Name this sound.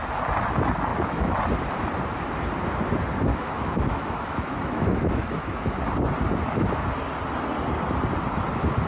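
wind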